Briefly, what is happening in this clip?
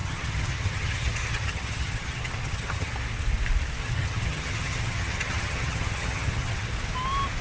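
Baby monkeys lapping and smacking at soft food on a plate: faint scattered wet clicks over a steady outdoor hiss and low rumble.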